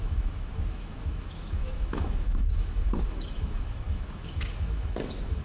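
Tennis ball being struck by rackets and bouncing on the hard court during a rally: sharp pops about a second apart, starting about two seconds in, over a low rumble.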